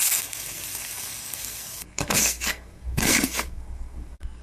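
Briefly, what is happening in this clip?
Slime being pressed and squeezed. Faint crackles come first, as a potato masher presses a clear slime.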